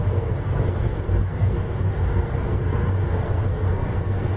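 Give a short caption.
Amtrak passenger train running steadily, heard from inside the rear car.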